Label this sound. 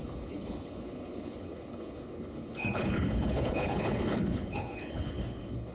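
train door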